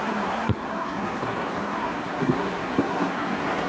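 Steady street traffic noise, with a few soft low knocks.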